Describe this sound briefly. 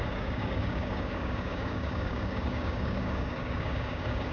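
Scania R tractor unit's diesel engine idling steadily.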